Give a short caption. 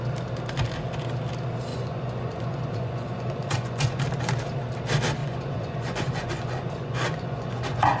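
Knife slicing a freshly baked pizza on a chopping board: scattered crunches and scrapes.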